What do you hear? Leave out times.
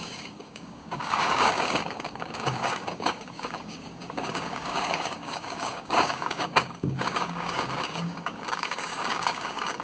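Plastic mailing bag crinkling and rustling as it is cut open with scissors and the foam-wrapped item inside is handled, with a few sharp clicks along the way.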